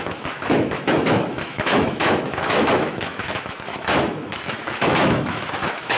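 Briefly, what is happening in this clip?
A long string of firecrackers going off: a continuous, irregular run of sharp bangs.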